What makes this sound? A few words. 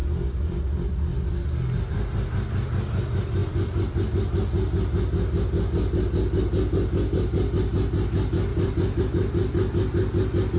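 car engine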